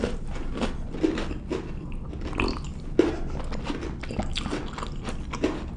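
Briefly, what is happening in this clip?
Close-miked biting and chewing of chocolate-covered marshmallows, with the chocolate coating crackling in short clicks.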